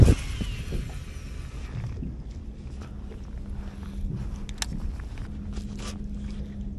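Baitcasting rod and reel handled in a small boat: a short swish right at the start, then a whir that falls in pitch, typical of the spool spinning down after a cast. After that come a few light clicks over a faint steady hum.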